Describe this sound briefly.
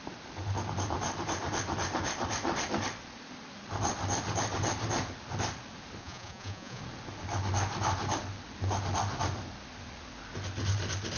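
Handsaw cutting through a strip of wood in quick back-and-forth strokes, in about five bouts with short pauses between them.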